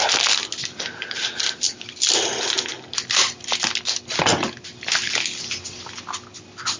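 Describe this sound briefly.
Thin plastic candy wrapper crinkling and tearing as a long gummy-candy packet is torn open and handled, in irregular short bursts of rustling and clicks.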